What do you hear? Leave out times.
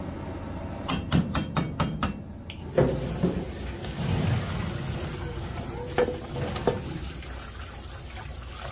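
Frogs deep-frying in hot oil: a steady sizzle with scattered pops, which the cooks take for the frogs' eggs bursting in the oil.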